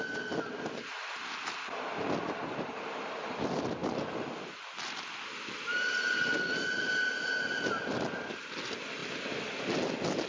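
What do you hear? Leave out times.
Narrow-gauge Rhaetian Railway train heard from an open observation car: steady running noise of the wheels on the rails, with wind.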